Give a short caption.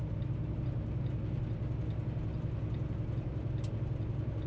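Semi truck's diesel engine running at a steady drone, heard from inside the cab, with the transmission held in manual seventh gear for a mountain descent.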